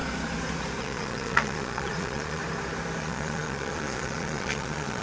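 Forklift engine idling steadily with a low, even hum, while the forklift holds a heavy root-balled tree on its forks. One short click about one and a half seconds in.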